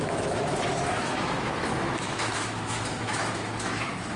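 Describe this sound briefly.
Sectional garage door opening, its panels and rollers rattling steadily along the metal tracks. The rattle starts suddenly and continues as the door rises.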